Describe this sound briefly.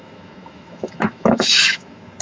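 Metal drawing compass and metal ruler handled on a paper-covered desk: a few sharp clicks and taps.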